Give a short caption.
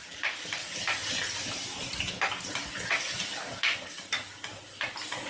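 A spoon scrapes and clinks chopped garlic from a small bowl into a non-stick wok of olive oil.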